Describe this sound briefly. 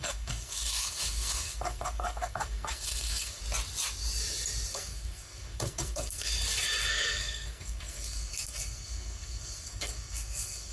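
Paintbrush scrubbing and scraping over rough watercolor paper to work in texture: faint, scratchy strokes that come in bunches, with scattered small clicks and taps between them.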